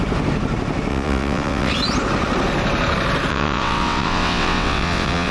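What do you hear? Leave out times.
Passenger coaches of a departing steam-hauled train rolling past at low speed, a steady rumble of wheels on the rails.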